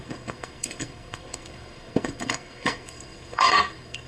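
Light clicks and taps of a clear plastic puck display cube being handled and turned over in the hands, with a louder short clatter near the end.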